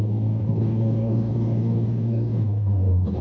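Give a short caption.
Benelli TRK 502 X motorcycle's parallel-twin engine running steadily under way.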